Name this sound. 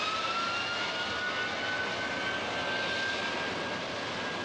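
jet engine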